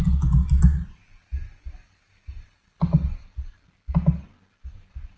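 Computer keyboard typing: a quick run of keystrokes in the first second, then a few separate taps and clicks.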